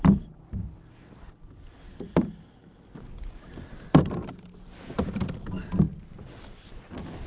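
Scattered knocks and dull thumps of gear, including a landing net, being handled against a plastic fishing kayak's hull, the loudest about a second, two, four and six seconds in.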